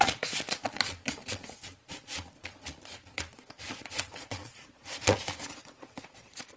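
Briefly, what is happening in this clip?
Paper record sleeves and large printed photo pages being handled, slid and turned, rustling and crinkling in irregular bursts with a few sharp taps and clicks.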